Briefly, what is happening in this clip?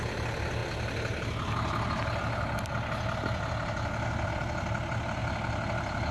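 International DT466E diesel in an IC CE school bus running steadily at idle.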